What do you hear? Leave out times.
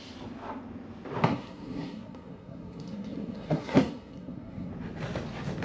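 A long cardboard box being shifted and handled on a plastic folding table.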